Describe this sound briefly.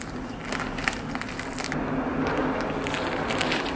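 Potting soil poured from a plastic zip-lock bag into a small plastic flower pot.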